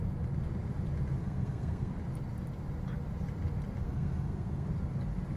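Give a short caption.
A car driving slowly, heard from inside the cabin as a steady low rumble of engine and tyres.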